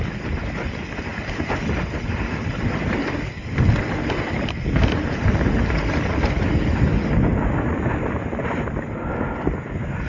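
Trek Top Fuel 8 mountain bike descending a dirt forest trail: knobby tyres rolling over dirt and roots, with the bike clattering and knocking over bumps. Wind buffets the microphone throughout.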